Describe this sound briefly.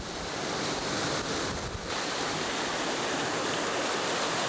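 Sea waves washing and surging among ice floes, a continuous noisy rush that swells and eases, with wind buffeting the microphone.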